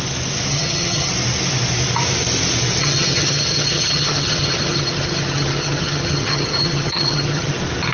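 Sofrito sizzling in a frying pan as a wet picada of pounded almond, garlic, parsley and saffron is scraped in from a stone mortar, with a few light knocks of stone on the pan. A steady low hum runs underneath.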